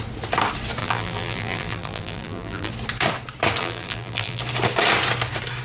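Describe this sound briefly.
Kitchen food-prep sounds: a plastic food package handled and cut open with kitchen scissors, water running at the sink, and a low steady hum under much of it.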